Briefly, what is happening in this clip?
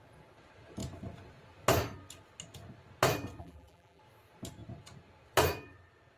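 Sharp metallic knocks and clinks, four loud ones and a couple of softer ones, each with a brief ring, from a hydraulic bottle-jack press forcing a new bushing into a suspension arm as the jack handle is pumped.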